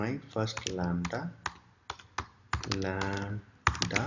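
Computer keyboard keys clicking as text is typed: a scatter of separate keystrokes, most of them in a cluster around the middle, between stretches of speech.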